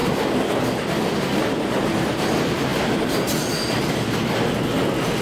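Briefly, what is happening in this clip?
R160 subway train arriving on an elevated line: wheel-on-rail rumble and clatter grow louder as it comes alongside the platform.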